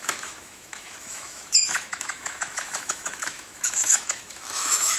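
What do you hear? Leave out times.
Blue-streaked lory rustling and crinkling the paper bag it is playing inside, with several louder scuffles.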